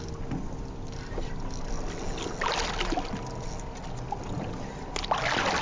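A hooked tripletail splashing and thrashing at the water's surface beside a boat, in two noisy bursts, one about two and a half seconds in and a longer one near the end, over a steady low background noise.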